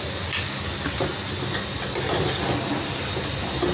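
A metal spoon clinking and scraping against a metal pot in a few scattered clicks while stirring frying chicken keema, over a faint steady sizzle.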